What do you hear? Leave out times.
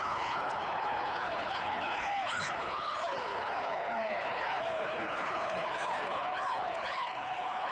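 Arena crowd shouting and cheering: many voices overlapping in a steady loud din, with individual shouts rising and falling above it.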